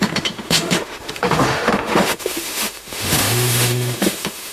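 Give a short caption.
Irregular clicks and knocks close by.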